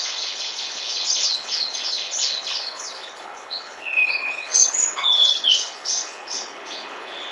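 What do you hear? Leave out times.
Several munias chirping.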